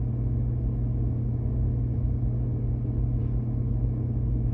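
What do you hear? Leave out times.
Steady low hum of room background noise, even and unchanging, with no distinct events.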